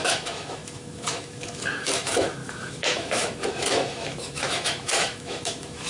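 Carving knife shaving the bark off a green diamond willow stick: a series of short, irregular scraping strokes, the bark peeling away more than being cut.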